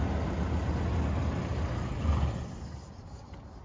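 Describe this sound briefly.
Diesel engine of a JLG G12-55A telehandler running steadily at idle.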